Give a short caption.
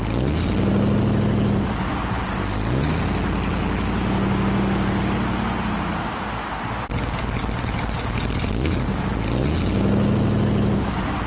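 V8 engine in a 1972 Vauxhall Firenza, idling and blipped again and again.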